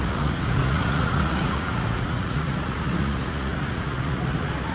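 Street traffic noise: a steady low rumble of vehicle engines and tyres.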